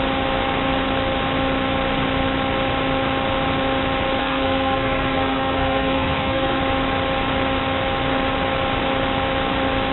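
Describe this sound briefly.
Steady static hiss with a constant electrical hum, picked up on the audio channel of an analog FPV video link and recorded by the DVR. The hum's pitch never changes, so it does not follow the quadcopter's motors or throttle.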